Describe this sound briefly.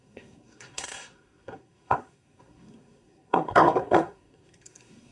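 Metal clicks, clinks and scrapes as a Webley Mk VI service revolver is handled and moved about on a workbench with its grips removed.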